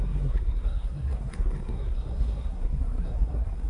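Light clicks of a drill's chuck adapter being handled and fitted, then a sharp knock near the end as a part is set down on the table, over a steady low rumble.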